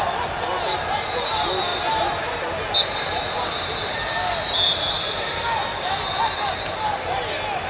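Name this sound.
shoe squeak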